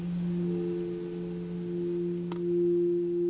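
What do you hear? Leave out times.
Frosted quartz crystal singing bowls ringing together in several steady, overlapping tones.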